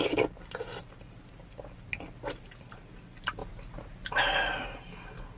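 A man eating close to the microphone. At the start comes a noisy mouthful as a wooden spoonful of fried rice goes in, then soft chewing with a few short mouth clicks, and about four seconds in a longer noisy burst that fades away.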